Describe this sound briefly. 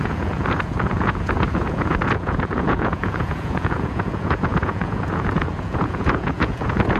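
Wind buffeting the microphone in an open-topped TVR on the move, over the low, steady burble of its V8 engine at cruising speed.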